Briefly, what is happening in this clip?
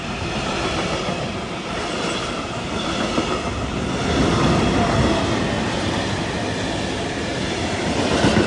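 Freight train passing close at speed.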